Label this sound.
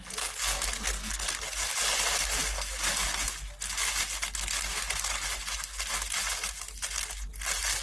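packaging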